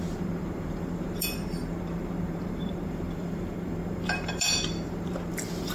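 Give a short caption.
Cutlery clinking against a plate as pancakes are cut and eaten: a few short, sharp clinks.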